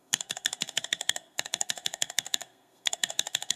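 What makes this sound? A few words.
keyboard switch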